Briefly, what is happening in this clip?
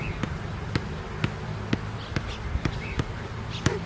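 Soccer ball being kicked up again and again off one foot in a juggling drill.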